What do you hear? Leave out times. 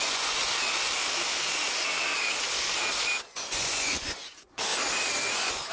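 A screwdriver scrapes rust off the steel of an old truck door in quick, uneven strokes.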